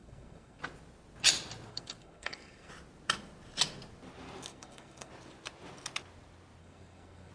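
Workbench handling noises: a scatter of sharp clicks, taps and crinkles as plastic wrap is peeled off a knife handle and pieces are handled on the bench. The loudest is a crackle about one and a half seconds in, and the noises stop about six seconds in.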